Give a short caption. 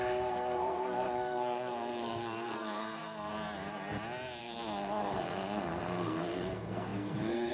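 Several 50cc two-stroke racing mopeds revving hard on a dirt track, their engine pitch repeatedly rising and falling.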